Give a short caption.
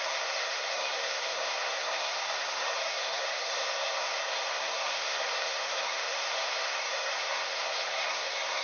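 Small electric transfer pump running steadily with a constant motor hum and hiss, pumping propylene glycol antifreeze from a bucket into a boiler's heating loop to purge the air out of the zones.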